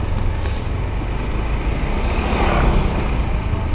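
Motorcycle riding slowly along a city street, heard from the rider's onboard microphone: a steady low rumble of the engine and road noise, with a brief swell of noise a little past halfway.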